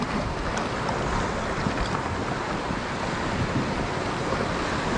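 Steady rushing noise of wind buffeting the microphone, mixed with waves and water.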